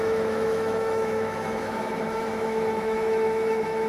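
Handheld immersion blender running steadily at one speed, puréeing a pot of red sauce, its motor giving a constant loud whine.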